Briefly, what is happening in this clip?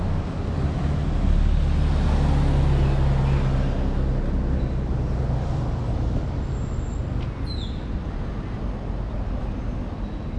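Road traffic: a steady low rumble of engines and tyres, with cars and other vehicles swelling past several times.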